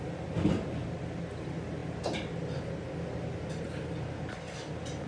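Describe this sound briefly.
Kitchen background: a steady low hum with a few sharp knocks.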